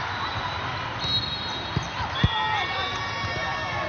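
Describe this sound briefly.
Indoor volleyball rally: hard hits on the ball.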